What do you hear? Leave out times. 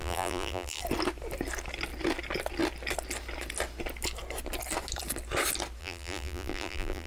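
Chewing a breaded fried chicken nugget dipped in honey mustard, close to the microphone: a steady run of crunches.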